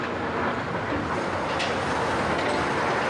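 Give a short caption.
Caterpillar 320E hydraulic excavator working: its diesel engine runs under scraping, clanking and knocks as the bucket handles rubble and soil.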